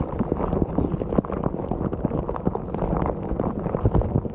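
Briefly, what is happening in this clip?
Dishwasher wash cycle heard from inside the tub: the spray arms throw water over the dishes, rack and camera, a steady dull rush with constant irregular pattering.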